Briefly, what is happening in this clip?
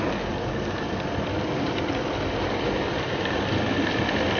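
Model train running past on the layout: a steady rumble of wheels and running gear on the track that grows louder as it nears.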